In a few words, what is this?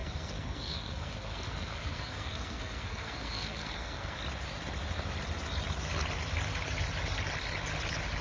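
animal call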